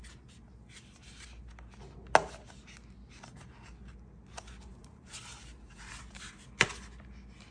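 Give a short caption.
Packaging and a paper manual handled by hand: rustling in stretches.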